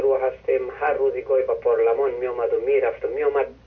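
Speech only: a caller talking over a telephone line, the voice thin and narrow as phone audio is, with a brief pause near the end.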